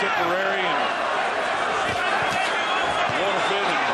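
Steady background crowd noise in a large arena, with a few faint voices calling out.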